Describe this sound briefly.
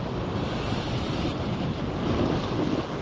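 Atlantic surf washing against the shore, with wind buffeting the microphone.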